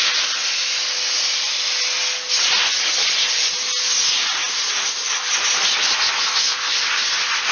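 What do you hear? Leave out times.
Adam's Polishes Air Cannon car dryer blowing a steady rush of air through its straight nozzle onto a car's chrome grille, drying it. A faint steady motor tone runs underneath.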